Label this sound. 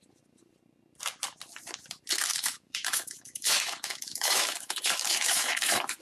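card pack wrapper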